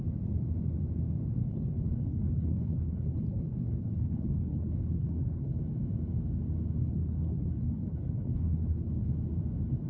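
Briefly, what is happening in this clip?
Steady low rumble of a jet airliner's engines and rushing air, heard from inside the passenger cabin.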